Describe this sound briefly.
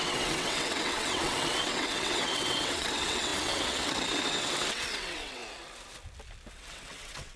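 Kobalt 40-volt cordless electric chainsaw spinning up and cutting through a branch, its high motor whine dipping and recovering in pitch as the chain bites the wood.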